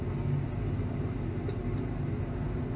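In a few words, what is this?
machinery hum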